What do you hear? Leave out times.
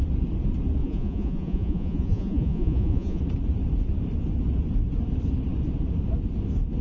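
Cabin noise inside a KamAZ-6282 electric bus under way: a steady low rumble of road and running noise.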